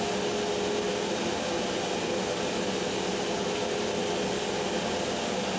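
Grizzly G0514X2B bandsaw running free with no wood in the cut, together with the steady fan noise of the shop dust collector drawing through the hose at the table. The sound is an even, unbroken machine drone with a faint steady hum in it.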